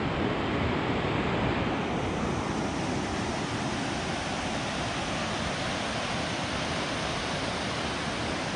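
White-water rapids of a mountain river rushing steadily.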